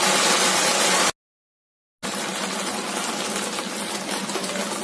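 Chopped tomatoes, onion and chillies sizzling and bubbling in oil in a kadai. The sound cuts off abruptly about a second in, and after a brief gap of silence the sizzle resumes, quieter.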